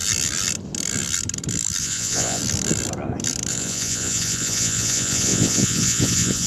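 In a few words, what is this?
fishing reel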